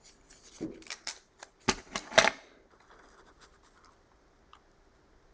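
Clear Scotch Magic Tape pulled off a desk dispenser and torn on its cutter: a quick run of scratchy rips and clicks in the first half, loudest about two and a half seconds in, then only faint rustling.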